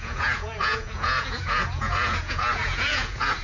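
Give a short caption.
A flock of ducks quacking continuously, many calls overlapping in a rapid, unbroken chatter.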